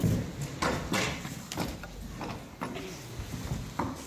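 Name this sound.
clamps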